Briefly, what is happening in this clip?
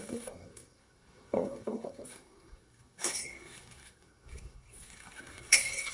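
Metal kitchen pots and utensils clinking and clattering in several short, separate bursts.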